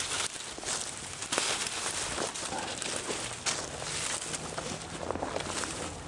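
Footsteps through dry brush and bramble stems, with irregular rustling and crackling of twigs and leaves.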